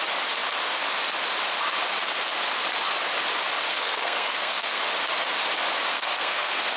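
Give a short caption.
Light rain falling steadily: an even soft hiss, dotted all through with sharp little ticks of nearby drops hitting a hard surface.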